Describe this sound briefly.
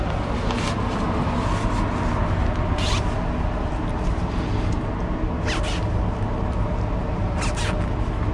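Low, steady rumble of handling noise from a hand-held camera being carried at a walk.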